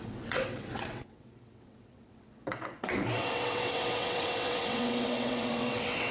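A few light knocks of a thin walnut strip being laid against a table saw's rip fence. From about three seconds in, the table saw runs steadily, its tone shifting as the strip is pushed through to be ripped to width.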